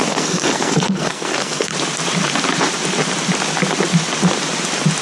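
Rain pattering as a steady hiss with many irregular drop ticks, together with the rustle and crackle of a black plastic tarp being unfolded and shaken out. A sharper crack about a second in.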